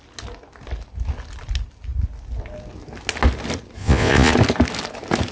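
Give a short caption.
Plastic sack of dry cat food and its cardboard box being handled.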